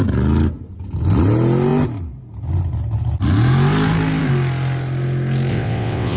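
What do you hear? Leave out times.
Mega truck engine revving hard over and over, the pitch climbing and falling with each rev.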